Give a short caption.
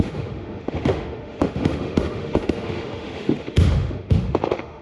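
Fireworks going off: a string of sharp bangs and pops at uneven intervals.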